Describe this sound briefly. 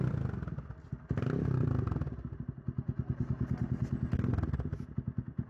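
TVS Apache RTR 180's single-cylinder engine running through an aftermarket slip-on muffler with its dB killer removed. It idles with a pulsing beat and is revved up and let fall back several times.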